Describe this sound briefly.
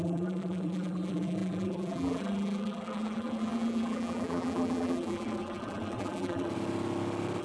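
Cammed 5.3-litre LS V8 in a Ford Ranger, heard from inside the cab while cruising through its side-exit exhaust.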